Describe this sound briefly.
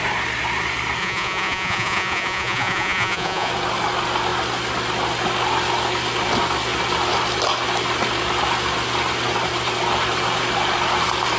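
Food processor motor running steadily, blending a thick cashew salsa. Over it come a dozen or so irregular sharp taps of a chef's knife striking a bamboo cutting board as celery and bell pepper are cut into sticks.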